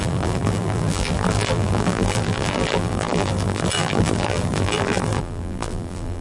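Footsteps of several people walking on stone paving, heard as a faint, quick run of clicks and taps. They stop about five and a half seconds in, leaving quiet room tone with a few light ticks.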